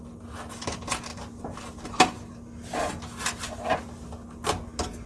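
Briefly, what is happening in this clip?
Scattered small clicks and light knocks of plastic wire-harness connectors and wires being handled and pushed onto a range's clock control board.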